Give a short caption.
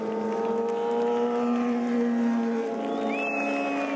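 MotoGP race motorcycle engines running at high revs as bikes pass, a steady high engine note that drifts slowly in pitch.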